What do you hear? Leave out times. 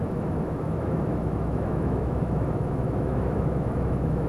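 Steady engine and road noise of a lorry cruising on a motorway, heard from inside the cab: an even low rumble with no change in speed.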